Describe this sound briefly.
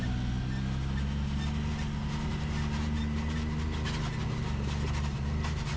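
Side-by-side UTV engine running steadily on a rough mountain trail, with scattered clicks and rattles from the ride.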